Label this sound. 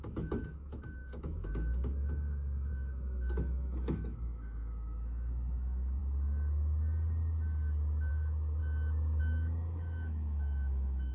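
wheel loader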